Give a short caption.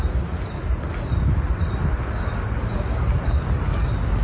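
Night insects chirring in steady, high thin trills, over a louder, uneven low rumble from the microphone as it is carried along on foot.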